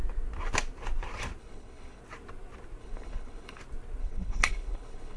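A SATA hard drive caddy being slid into a ThinkPad T61's Ultrabay Slim slot: a handful of sharp clicks and scrapes spread over the seconds, the loudest two near the end, over a low rumble of handling.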